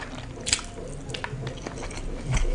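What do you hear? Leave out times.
Close-miked eating: a man chewing hand-fed mouthfuls of biryani, with wet mouth smacks, scattered sharp clicks and several louder bites and crunches spread through.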